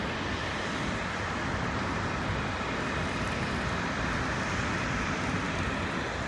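Jet aircraft engines running at a distance: a steady, even rush of noise that holds the same level throughout.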